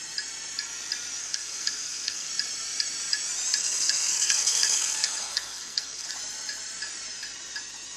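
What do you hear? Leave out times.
Turn-signal clicking effect from the Turbo Racing C50 1:76 RC semi truck's sound module.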